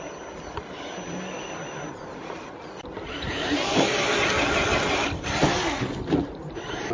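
1/10 scale RC crawler's electric motor whining thinly while its tyres scrabble in loose sand. About three seconds in, it gets much louder as the wheels churn and the truck slides back down the sand slope, sand spraying.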